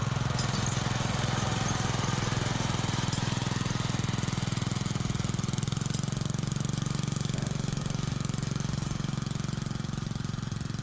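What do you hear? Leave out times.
Homemade garden tractor's engine running through its homemade muffler while it plows snow.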